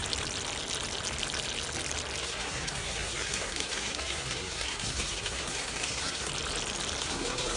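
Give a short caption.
Chicken curry simmering in its sauce in a wok: a steady crackling hiss.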